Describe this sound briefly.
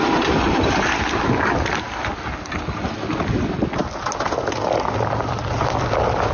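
4x4 trucks crawling over a rocky trail: a low, steady engine drone, with scattered clicks and knocks of loose rock under the tyres and wind rushing over the microphone.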